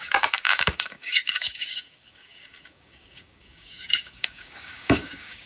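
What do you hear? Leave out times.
Hard plastic toy parts and a clear plastic blister tray being handled.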